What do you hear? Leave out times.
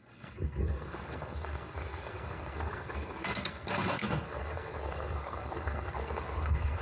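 Soy-sauce chicken simmering in a nonstick wok.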